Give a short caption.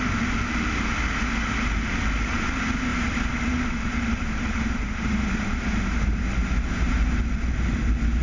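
Turbocharged LS-based V8 of a Fox-body Mustang drag car running at the line.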